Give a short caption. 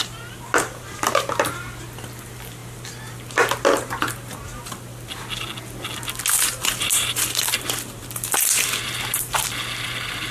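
Pink pearl slime being squished, folded and stretched by hand: irregular sticky pops, clicks and crackles as it is pressed and pulled apart.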